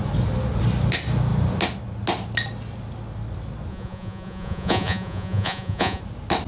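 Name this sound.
hammer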